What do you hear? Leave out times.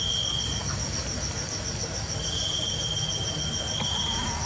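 Insects chirping, crickets by the sound: a continuous rapid high trill.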